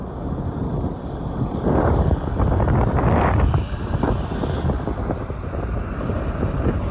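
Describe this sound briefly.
Wind buffeting the microphone of a camera held out of a moving car, over the car's low road rumble.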